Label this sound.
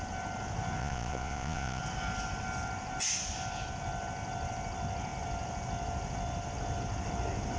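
train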